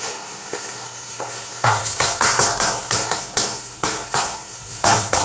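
Chalk tapping and scratching on a blackboard as words are written by hand: a quick series of short strokes, two to three a second, starting about one and a half seconds in.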